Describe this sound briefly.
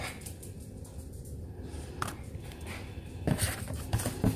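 Paper and cardboard rustling as the contents of a beauty subscription box are handled.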